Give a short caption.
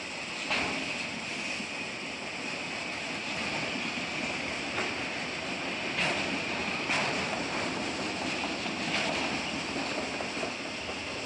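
Freight train of autorack cars rolling steadily past: a continuous rumble and rattle of steel wheels on rail.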